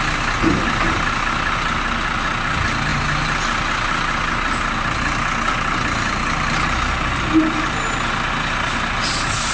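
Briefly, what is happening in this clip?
Front-loading garbage truck's diesel engine running steadily as it works a bin.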